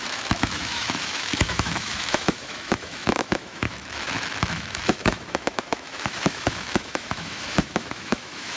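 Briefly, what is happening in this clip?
Fireworks display: a rapid, irregular string of sharp bangs from bursting aerial shells and rising effects over a continuous crackling.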